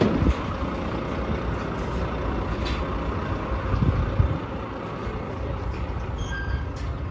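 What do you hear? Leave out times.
Metal pen gates clanking and knocking as cattle are handled.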